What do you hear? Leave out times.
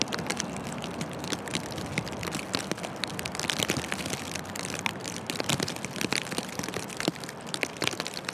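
Snow crunching and crackling in a heavy snowfall: a dense, irregular patter of small crackles and clicks.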